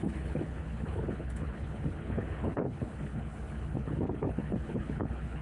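Vehicle engine running steadily, heard from inside the cabin, with frequent irregular knocks and bumps as the vehicle jolts along a rough dirt track.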